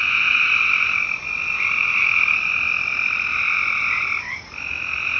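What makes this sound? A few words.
trilling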